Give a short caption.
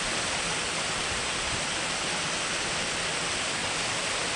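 Mountain creek water rushing steadily over rocks.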